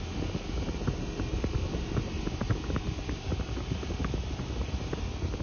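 Bench-mounted wire wheel spinning against a pipe wrench's knurled steel adjusting nut, scrubbing off rust. It makes a steady rumbling rush with scattered ticks of wire striking the metal.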